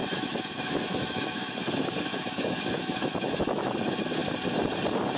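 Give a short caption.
Broch's Pro Vac engine-driven vacuum collector running steadily, its engine and suction fan giving a loud, even rushing hum with a faint whine on top.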